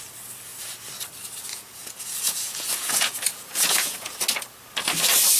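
A folded paper instruction manual being opened out and handled, rustling in irregular bursts from about halfway in, loudest near the end. A faint steady hum sits underneath.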